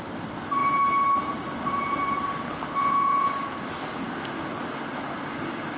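Steady city traffic and road noise from a car driving downtown, with a loud, high-pitched beep sounding three times in a row, each under a second long, starting about half a second in.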